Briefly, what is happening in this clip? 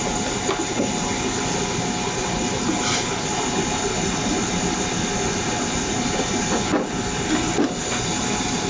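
Food deep-frying in hot oil, a steady sizzle.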